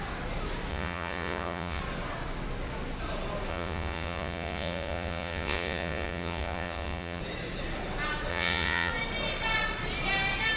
in the Station hall, Station broadcast messages, Sony PCM D50 + Soundman OKM II